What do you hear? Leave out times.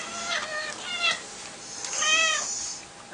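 A domestic cat meowing a few short times.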